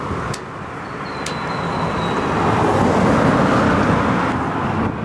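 A motor vehicle driving past: road noise that swells to its loudest about three and a half seconds in, then fades.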